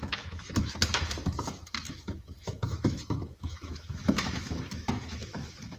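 Puppies play-fighting on a wooden floor: paws pattering and scrabbling on the boards in quick irregular clicks, with short puppy growls.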